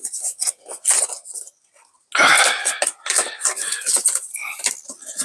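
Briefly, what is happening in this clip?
Cardboard and paper packaging being handled.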